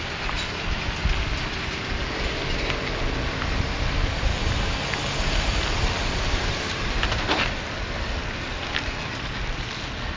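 Wind buffeting a handlebar-mounted action camera's microphone over the rumble of a mountain bike rolling along a dirt trail, with a few sharp clicks and rattles from the bike, the clearest about seven seconds in.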